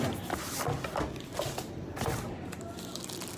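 A white cardboard box being handled and the wrapped phone stand pulled out of it: four or so sharp knocks and clicks in the middle, with light rustling of the packaging.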